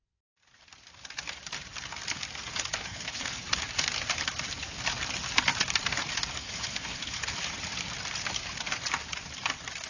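A fire crackling: a dense run of pops and snaps over a steady rushing hiss, fading in about half a second in.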